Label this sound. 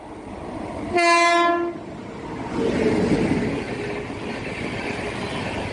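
train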